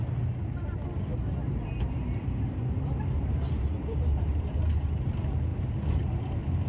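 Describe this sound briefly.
Steady low rumble of a moving road vehicle heard from inside, engine and tyre noise running without a break.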